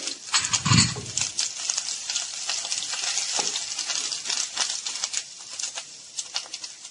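Ginger, curry leaves and mustard seeds frying in hot coconut oil in a pan: a faint sizzle with many small crackles, and a wooden spatula stirring. A short low sound about a second in.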